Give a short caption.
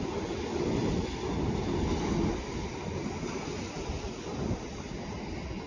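Heavy storm surf breaking and churning: a loud, continuous low rush that swells and eases as the waves come in.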